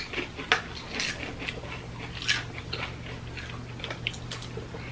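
Tortilla chips being bitten and chewed close to the microphone: scattered crisp crunches several times over, with a faint steady low hum underneath.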